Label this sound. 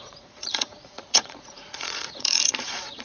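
ratchet wrench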